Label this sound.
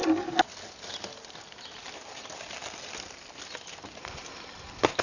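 paper and foil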